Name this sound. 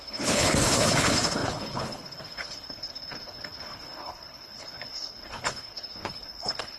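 corn cobs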